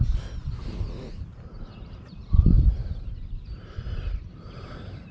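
Wind rumbling on the microphone at a lakeshore, with one louder thump about two and a half seconds in and faint bird chirps.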